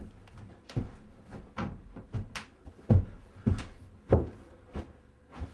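Footsteps coming down indoor stairs: a dozen or so uneven thuds, roughly one every half second.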